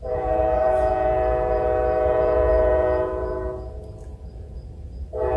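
Train horn sounding two long blasts, each a steady chord of several notes held together: the first lasts about three and a half seconds, the second begins near the end.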